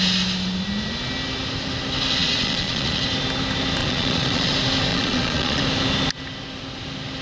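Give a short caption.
John Deere 6215R tractor engine running at high, steady revs to drive a Cestari chaser bin's unloading auger, with a hiss of wheat pouring into a tipper trailer.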